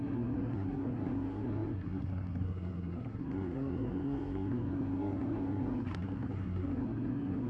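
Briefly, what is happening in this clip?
Yamaha XTZ 750 Super Ténéré parallel-twin engine running under changing throttle: its pitch climbs and falls several times, with abrupt drops as it changes gear or eases off. A few brief knocks sound over the engine.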